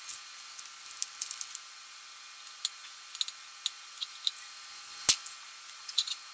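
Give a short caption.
Scattered light clicks, taps and rustles of hands handling an iPhone 11 and a tempered-glass screen protector on a tray.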